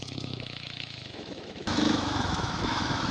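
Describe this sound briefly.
Husqvarna 701's single-cylinder engine running under changing throttle while riding on dirt tracks, rising and falling with the throttle.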